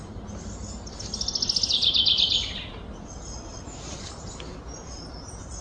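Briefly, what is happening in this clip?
Birds chirping and calling in the background over a steady low outdoor noise.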